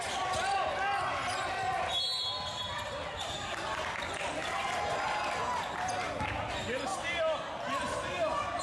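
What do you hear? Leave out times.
Basketball game sounds in a large gym: a ball bouncing on the hardwood floor, occasional high sneaker squeaks, and indistinct voices of players and spectators calling out.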